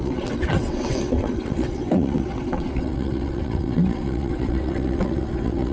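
Boat engine idling steadily, with three sharp knocks: about half a second in, shortly after, and a louder one about two seconds in.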